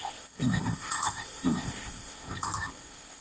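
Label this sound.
computer mouse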